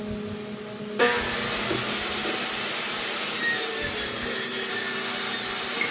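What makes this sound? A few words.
power saw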